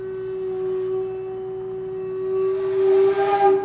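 One long held note on a jinashi shakuhachi (Japanese bamboo flute), swelling louder and breathier near the end.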